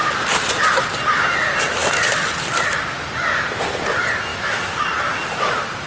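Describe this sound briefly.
A group of crows cawing over and over, many calls in quick succession, going crazy. A few sharp clicks cut in.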